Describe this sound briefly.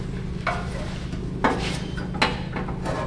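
A handful of brief metal clinks and knocks as a steel shift-lever rod is handled and fitted through a slot cut in a riding mower's sheet-metal fender, over a steady low hum.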